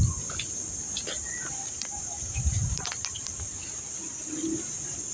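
Steady high-pitched insect chorus, with a few sharp clicks and low bumps from people walking on a stone path and the phone being handled.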